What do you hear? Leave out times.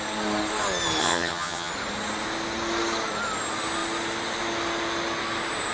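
Small electric RC helicopter with a 3D-printed main gear in flight: the buzz of its rotor and the high whine of its motor and gears over a steady rushing noise.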